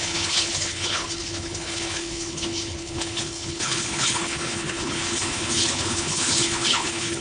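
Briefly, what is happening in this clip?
Cabbage being stir-fried in a wok.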